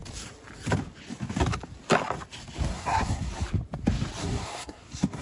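Snow brush sweeping heavy, wet snow off a pickup truck's tailgate: irregular brushing and crunching strokes, some sharper than others.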